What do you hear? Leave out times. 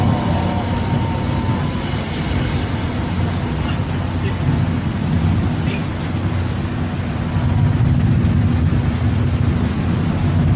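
Steady low rumble with hiss on the live audio feed of a New Shepard rocket flight, coasting after main engine cutoff rather than under engine burn.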